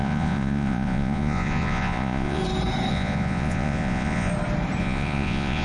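Massey Ferguson 241 DI tractor's diesel engine idling steadily at close range.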